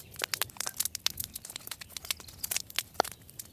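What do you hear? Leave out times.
Wood campfire burning strongly, crackling and popping: a dense, irregular run of sharp snaps.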